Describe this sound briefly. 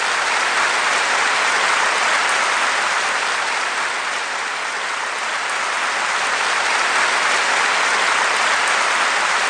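Applause from a large audience.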